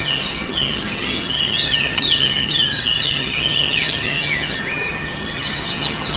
Very soft sound of a railing stimulated by softly scratching its coating with a rock and fingers and by throwing some fallen leafs at it. You can also hear the particular sound of some kind of lawnmower that is surprisingly not unpleasant to the ear.
(binaural: DPA into ZOOM H6)
Serra De Conti AN, Italy, 26 May, 16:24